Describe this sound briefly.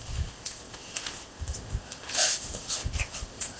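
A plastic snack bag being torn open and handled, crinkling with many scattered sharp crackles.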